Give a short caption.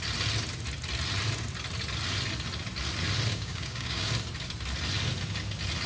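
Car engines idling and burbling as a slow queue of cars creeps past, among them a lowrider, a late-model Holden Commodore and a Ford F100 pickup. The low rumble is steady.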